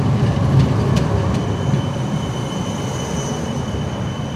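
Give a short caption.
Red low-floor electric tram passing close by on street rails.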